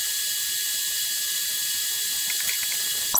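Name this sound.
background hiss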